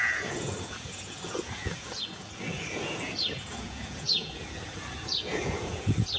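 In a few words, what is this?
bird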